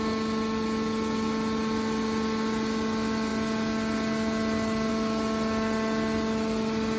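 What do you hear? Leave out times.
Hydraulic power unit of a steel baler shear running with a steady, even hum while the lid cylinder presses the baling chamber's lid closed.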